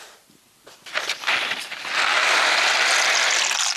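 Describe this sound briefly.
Camp cooking noises over a campfire.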